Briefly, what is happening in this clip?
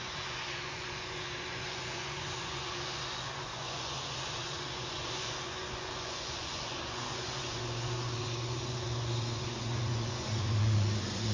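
Boeing 787 jet engines at low taxi power: a steady whine over a broad hiss.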